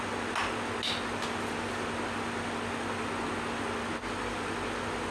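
Electric fan running steadily with a low hum. About half a second in come two sharp clicks, half a second apart.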